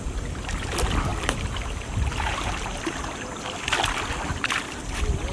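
Wind buffeting the microphone over open water, with light water sloshing and a few short knocks scattered through.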